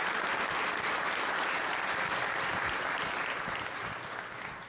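Audience applauding, the clapping fading away steadily over the few seconds.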